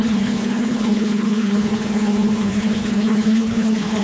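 Hubsan Zino Pro quadcopter's motors and propellers humming while the drone hovers, picked up close by a GoPro mounted on top of it. It is one steady hum that wavers slightly in pitch.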